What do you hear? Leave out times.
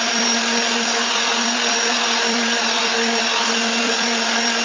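Electric random orbital sander running steadily, wet-sanding epoxy resin and walnut wood with a 600-grit disc: an even motor hum with a faint high whine.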